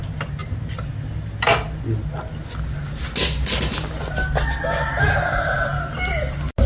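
A rooster crowing: one drawn-out call in the second half. A few sharp knocks come about one and a half seconds in and twice about three and a half seconds in, and these are louder than the crow.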